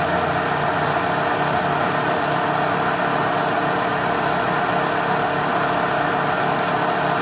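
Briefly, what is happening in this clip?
Milling machine running with an end mill taking a light cut along the side of a small metal casting held in the vise.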